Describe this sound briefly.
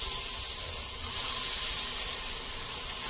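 Pakoras of raw grated potato in egg and besan batter deep-frying in hot oil in a frying pan, the oil sizzling and bubbling around them.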